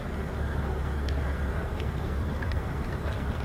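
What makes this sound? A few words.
river water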